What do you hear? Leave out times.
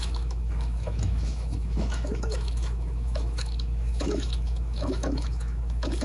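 Coolant gurgling and bubbling in a funnel on the degas bottle as the upper radiator hose is squeezed, pushing trapped air out of the cooling system: irregular small squishes and pops over a steady low hum.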